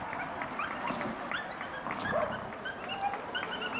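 A dog barking and yipping over and over in short, sharp calls, with a quick run of higher yips about three seconds in.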